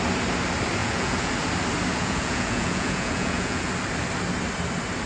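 Montreal Metro Azur rubber-tyred train moving along the station platform. It makes a loud, steady running noise with a low drone underneath, easing slightly toward the end.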